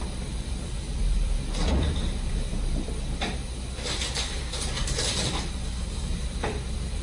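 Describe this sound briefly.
Refrigerator freezer door being handled: a few sharp thumps and clicks.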